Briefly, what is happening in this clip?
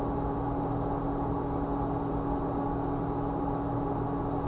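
Steady background hum of the room and recording setup, with a few faint fixed tones running under it. Nothing else happens.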